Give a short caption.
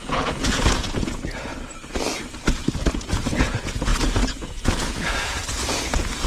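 Mountain bike riding down a rocky, leaf-covered trail: tyres rolling over rock and dry leaves, with irregular knocks and rattles as the bike hits bumps, and wind rumbling on the handlebar-mounted camera's microphone.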